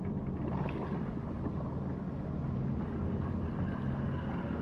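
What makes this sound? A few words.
kayak motor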